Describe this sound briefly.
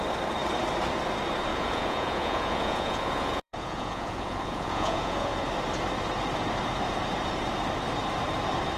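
Narrow-gauge NDM1 diesel locomotive's engine running steadily.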